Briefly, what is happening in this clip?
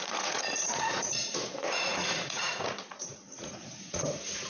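Frozen seafood rattling and clattering out of a plastic bag into a stainless-steel bowl, with the bag crinkling. The knocks and clinks come irregularly.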